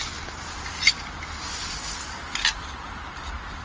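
Rustling and scraping of straw, egg cartons and compost being dug into by hand, with a couple of sharp crackles, one about a second in and one later, over a low steady rumble.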